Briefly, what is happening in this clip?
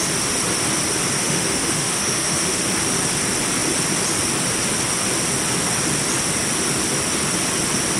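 Jungle ambience recording: a steady chorus of insects chirring in high, unbroken tones over the even rush of small rapids.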